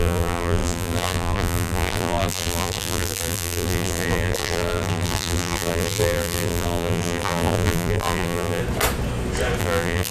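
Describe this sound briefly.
Trading card pack wrappers being torn open and crinkled by hand as the packs are unwrapped and the cards handled.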